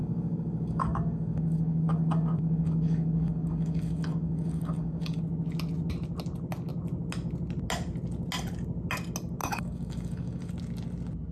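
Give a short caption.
Kitchen utensils clinking and scraping against a mixing bowl in scattered spells while banana-bread batter is made.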